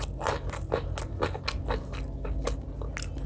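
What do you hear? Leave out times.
A person chewing and biting a mouthful of curry and rice close to the microphone, with wet mouth clicks and small crunches coming at irregular intervals.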